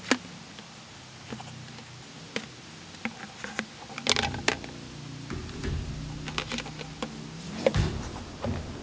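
Items knocking and clicking inside a large water bottle as it is tipped and turned to fish out a small microphone: scattered sharp clicks, with handling rumble swelling to the loudest knock about eight seconds in. A low steady hum runs underneath.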